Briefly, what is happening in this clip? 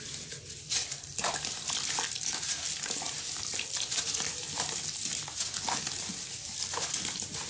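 A water-soaked block of sand and cement crushed by hand in a pan of water: gritty, irregular crunching and crackling with wet squelching and sloshing.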